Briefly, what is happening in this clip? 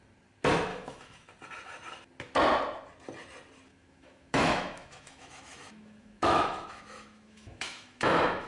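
Butcher cleaver chopping through a rack of lamb ribs onto a wooden board: a quick run of cuts and knocks.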